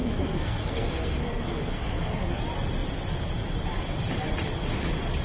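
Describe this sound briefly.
A steady chorus of night insects, crickets chirping, heard as several thin high tones held without a break.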